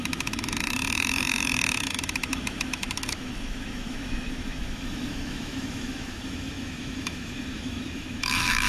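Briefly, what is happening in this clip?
Overhead surf reel's clicker ratchet buzzing as line is pulled off it, a fish running with the bait. The buzzing comes in several runs.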